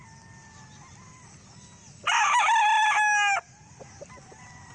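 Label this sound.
rooster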